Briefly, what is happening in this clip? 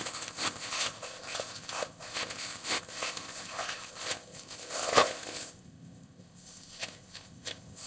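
Plastic cling film wrapped over a bamboo sushi mat rustling and crackling as the mat is pressed and rolled around a sushi roll, in irregular stretches with a couple of pauses.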